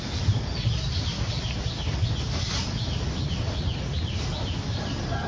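Small birds chirping: a busy string of short, high, falling chirps, over a low steady rumble.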